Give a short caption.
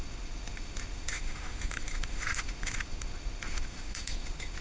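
Metal climbing gear (carabiners and protection racked on a harness) clinking and jangling in irregular bursts of sharp clinks as a climber moves up a crack.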